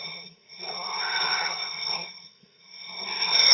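Soundtrack of a TV-news intro clip playing back at low volume: two swells of rushing whoosh noise, the second louder, over thin steady high tones, dropping almost to nothing between them.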